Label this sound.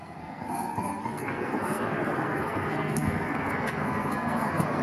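road traffic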